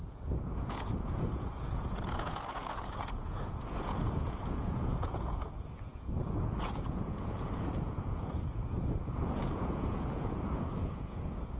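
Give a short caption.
Wind buffeting the action camera's microphone as a mountain bike descends a dirt trail, under tyre roar on hard-packed dirt and the bike rattling in frequent sharp knocks over bumps and landings.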